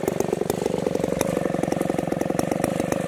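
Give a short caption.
137 cc Stihl 090 chainsaw mounted in a Granberg Alaskan mill, running at high revs.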